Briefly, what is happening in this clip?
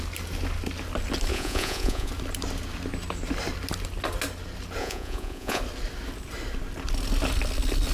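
Niner Jet 9 RDO mountain bike ridden over a rough dirt singletrack: scattered clicks, rattles and knocks from the bike over uneven ground, with a steady low rumble of tyres and wind on the camera microphone.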